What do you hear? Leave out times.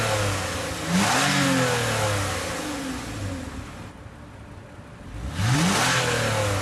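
2015 Toyota Camry XSE's engine and exhaust being revved repeatedly at a standstill, each rev rising quickly in pitch and falling away more slowly. Two light blips come first.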